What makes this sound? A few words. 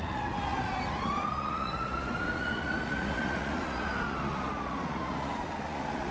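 siren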